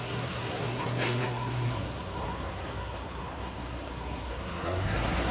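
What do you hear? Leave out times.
A car engine running as the car moves off.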